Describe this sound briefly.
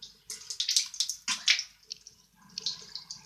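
Water running from a lever tap into a ceramic bathroom washbasin, with uneven splashing as hands scoop water to wash the face.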